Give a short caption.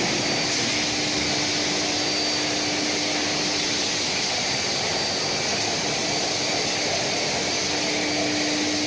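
Induction billet heating furnace line running.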